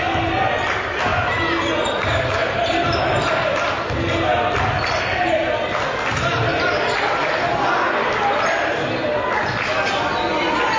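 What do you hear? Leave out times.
Live basketball game in an echoing gymnasium: the ball bouncing on the hardwood court in repeated thuds, under a steady mix of shouting players and spectators.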